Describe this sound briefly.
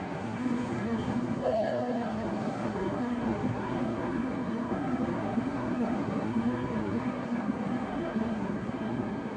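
A train running through the station.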